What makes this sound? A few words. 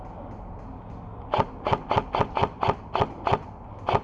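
airsoft gun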